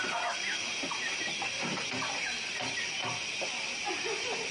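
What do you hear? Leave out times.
Chickens clucking in their coops.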